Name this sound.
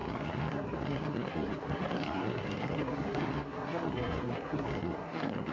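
car engine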